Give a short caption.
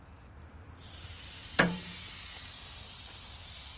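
Bone-in ribeye sizzling on the hot grate of a charcoal grill.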